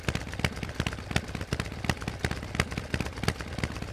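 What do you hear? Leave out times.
Harley-Davidson Forty-Eight's air-cooled 1200 cc V-twin running steadily through a Vance & Hines aftermarket exhaust while riding: a rapid, even stream of exhaust pulses.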